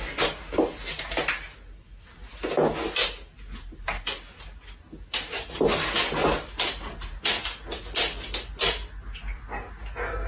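About fifteen short, irregularly spaced knocks and taps on a hard surface, the loudest about two and a half seconds in.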